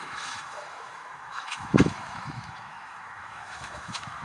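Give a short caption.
A few sharp clicks and a knock over a faint steady hiss.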